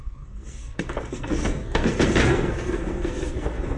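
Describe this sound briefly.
Handling noise of a large speaker cabinet being moved by hand across a tiled floor.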